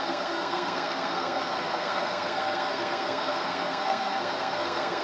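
Steady whirring fan noise, an even hum and hiss that holds at one level without a break.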